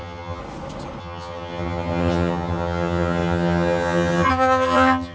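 DAF semi-truck's diesel engine growing louder as the truck pulls out and approaches, then a blast of its air horn about a second long near the end.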